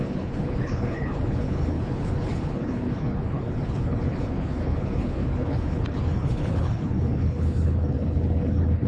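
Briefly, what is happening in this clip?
Cabin noise inside a moving coach bus on a highway: the engine and tyres make a steady low drone.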